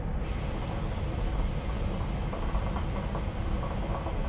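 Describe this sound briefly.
A long draw on a hookah.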